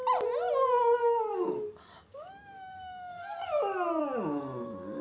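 Lakeland terrier howling twice, each howl wavering and then sliding down in pitch, along with a person's long held 'awoooo', a steady note that falls slowly.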